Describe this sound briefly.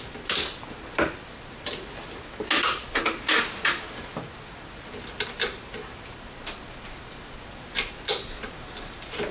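Irregular metal clicks and light knocks of an Atibal T.P.M quick-detach 30mm scope mount being handled and seated onto a rifle's Picatinny rail.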